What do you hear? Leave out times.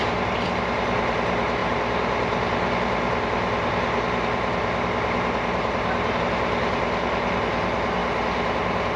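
Heavy recovery truck's diesel engine running steadily, powering its crane as it lifts an overturned tipper lorry.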